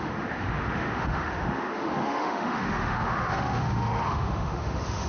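A vehicle passing on the road alongside, its engine and tyre noise swelling to a peak about three and a half seconds in and then fading away.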